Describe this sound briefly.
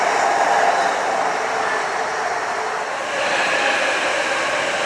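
Wagons of an intermodal container freight train rolling past on the rails.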